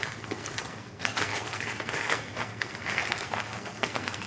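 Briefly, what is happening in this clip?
Gift-wrapping paper crinkling and rustling as a child's fingers pick at it and tear it open, heard as a run of small irregular crackles and ticks.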